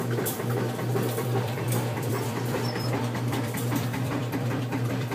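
Eight-week-old doodle puppies scrabbling and pawing against a wire pen, with scattered light clicks and one brief high squeak about three seconds in. Behind them a dryer runs with a steady low hum.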